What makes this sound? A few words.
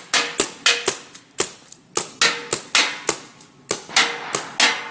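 paintball gun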